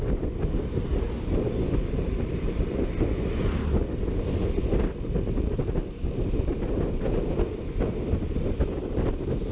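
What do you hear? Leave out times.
Wind buffeting the microphone of a rider on a Honda ADV 150 scooter at road speed: a loud, steady low rush of noise.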